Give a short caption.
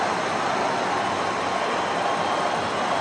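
Steady outdoor ambience of the football match broadcast.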